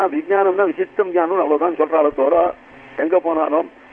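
A man speaking in a dull, narrow-band recording, with a short pause about three seconds in.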